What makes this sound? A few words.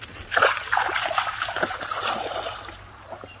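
water splashing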